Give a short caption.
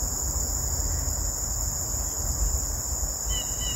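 Steady high-pitched chorus of insects, unbroken throughout, over a low rumble.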